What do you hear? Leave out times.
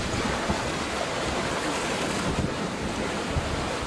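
Wind buffeting the microphone over the steady rush of open-ocean waves, aboard a sailboat under way.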